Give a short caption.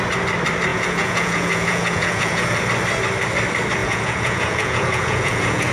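Engine of a twin paddle-wheel weed-cutting boat running steadily as its paddle wheels churn the water, with an even rhythmic pulsing.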